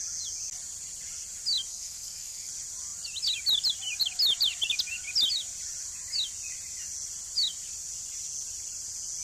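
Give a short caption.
Yellow white-eyes (kecial kuning) chirping.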